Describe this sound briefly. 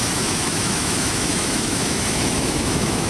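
Ocean surf breaking and washing up a sandy beach: a steady, unbroken rush of waves.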